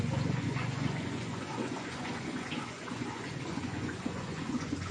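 Water moving and splashing in shallow floodwater. A low hum fades out about a second in.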